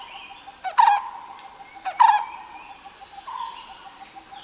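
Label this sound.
barbet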